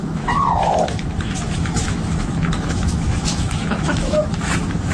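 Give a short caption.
Backyard chickens clucking.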